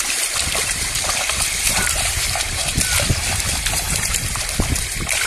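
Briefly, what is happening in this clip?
Water sloshing and trickling as a pair of bullocks and a wooden plough churn through a flooded paddy field.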